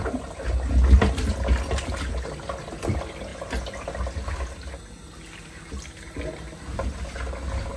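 Kitchen tap running, its water splashing onto a ribbed non-stick grill plate held under it in a sink.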